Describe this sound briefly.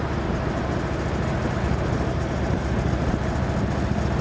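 Indian Chief Vintage motorcycle's V-twin engine running steadily at road speed as the sidecar rig cruises, heard from the sidecar.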